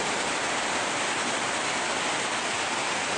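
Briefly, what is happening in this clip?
A river in flood after heavy rain, its fast, swollen water rushing steadily.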